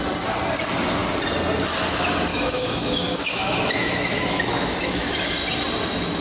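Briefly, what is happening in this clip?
Badminton being played in a large, echoing hall: scattered sharp racket strikes on the shuttlecock and shoe squeaks on the court, over a steady low hum and faint distant voices.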